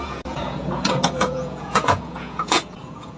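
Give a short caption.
Small clicks and scrapes of a light bulb being screwed into a plastic lamp receptacle.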